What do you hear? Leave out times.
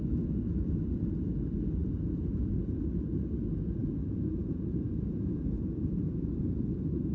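Cabin noise of a WestJet Boeing 737 on its takeoff run: a loud, steady low rumble of the jet engines and the runway, heard from inside the cabin.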